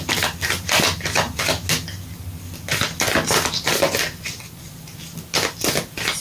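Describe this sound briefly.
Tarot cards being shuffled by hand.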